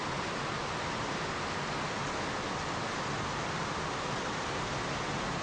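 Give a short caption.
Heavy rain falling in a steady downpour, a dense even hiss that holds constant throughout.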